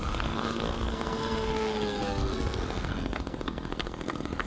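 Engine of a radio-controlled model airplane passing low by the runway, its pitch falling as it goes by over the first two and a half seconds. Scattered sharp claps start near the end.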